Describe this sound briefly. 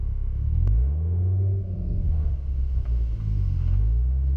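Nissan 370Z's 3.7-litre V6 heard at the tailpipe through a Cobra Sport centre and rear section exhaust.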